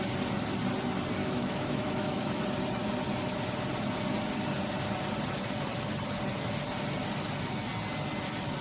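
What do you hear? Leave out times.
Plastic film wet pelletizing line running: a steady machinery hum and rush with several steady tones layered through it.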